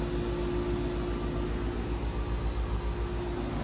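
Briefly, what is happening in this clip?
Outdoor heat pump condenser units running in cooling mode, a steady hum of fan and compressor.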